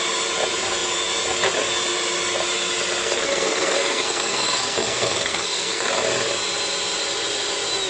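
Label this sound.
hand mixer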